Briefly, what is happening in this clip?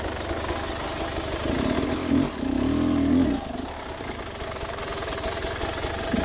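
Beta enduro dirt bike engine pulling slowly under load up wet rock, with the throttle opened in about five short revving bursts over a low, steady running note.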